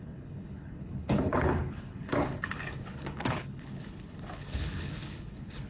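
Groceries being unpacked: a few sharp knocks and thuds as packages are set down on a kitchen countertop, the loudest about two seconds in, then plastic shopping bags crinkling and rustling.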